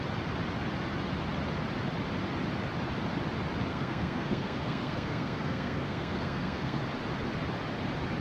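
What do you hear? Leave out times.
Steady rush of water from a nearby waterfall, an even hiss with no breaks.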